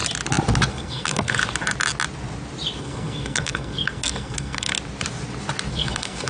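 Hand-held trigger spray bottle squeezed several times, short hissing spurts with clicks of the trigger and handling in between.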